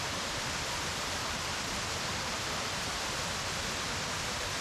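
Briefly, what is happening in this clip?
Waterfall and rapids rushing: a steady, even sound of falling water that holds unchanged throughout.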